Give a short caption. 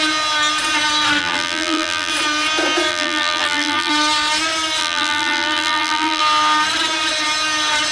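Rockwell Sonicrafter oscillating multi-tool running with a wood-and-metal blade, scraping Bondo and paint off a steel car body panel: a steady, high-pitched buzz whose pitch wavers and dips as the blade bites.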